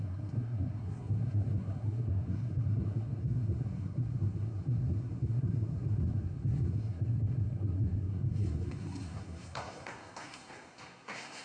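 A deep, steady rumble that fades away over the last two seconds, with a few sharp clicks or knocks near the end.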